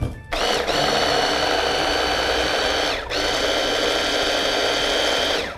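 Electric food processor motor running with a high whine, chopping a thick avocado sauce in three pulses with brief stops about halfway and near the end. A few clicks from the bowl or lid just before the motor starts.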